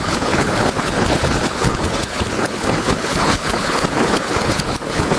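Wind rushing and buffeting over a helmet-mounted camera's microphone while riding a Honda NC700X motorcycle, with the bike's running and road noise underneath.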